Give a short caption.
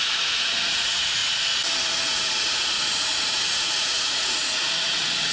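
Angle grinder grinding down a link of a motorcycle drive chain to cut it.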